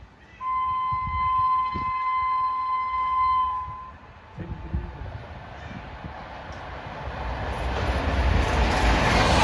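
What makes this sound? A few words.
train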